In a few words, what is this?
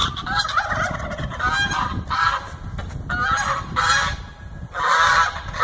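poultry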